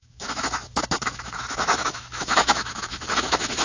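Pencil scratching rapidly on paper, a fast run of scratchy sketching strokes over a low steady hum.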